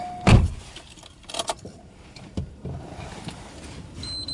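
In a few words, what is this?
car engine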